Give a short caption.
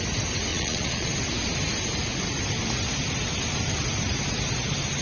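Steady, even hiss of outdoor background noise with no separate events in it.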